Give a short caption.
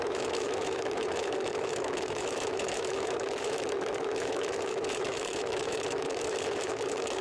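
Steady rush of wind and road noise on a camera riding with a road bicycle in a race, with a constant hum running through it.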